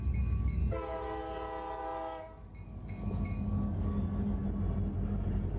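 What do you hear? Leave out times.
Diesel freight locomotive air horns sounding in several blasts.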